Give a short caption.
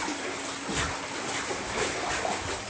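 Pool water splashing and sloshing as a Boston terrier dog-paddles.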